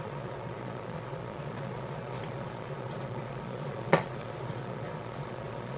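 Computer mouse clicks, a few faint ones spaced out, with one sharper, louder click a little past halfway. A steady low hum runs underneath.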